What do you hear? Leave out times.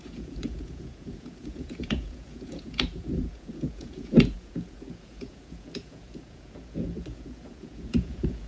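Irregular faint clicks and light taps as locked steel hemostats twist a brass separator wire tight between a typodont's teeth, with low handling noise from gloved hands on the model.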